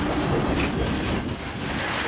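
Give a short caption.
Freight train tank cars rolling past close by: a loud, steady rumble and clatter of steel wheels on rail.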